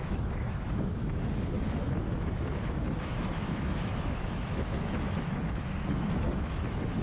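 Wind buffeting a helmet-mounted camera's microphone as the rider moves along on an electric scooter: a loud, steady rush concentrated in the low end.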